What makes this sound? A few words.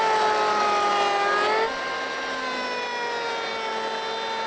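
motor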